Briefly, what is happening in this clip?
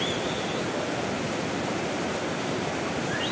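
Steady rushing of water, like a stream or waterfall.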